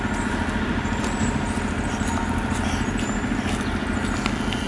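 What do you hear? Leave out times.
Steady low engine hum, as of a vehicle idling.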